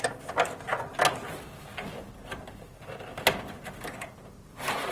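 Dryer wiring harness being pulled free of its plastic retainer clips: wires rustling against sheet metal, with a scattering of small plastic clicks, the sharpest about three and a half seconds in.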